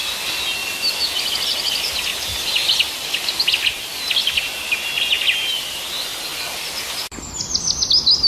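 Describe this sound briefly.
Birds chirping and singing, high short calls over a natural background.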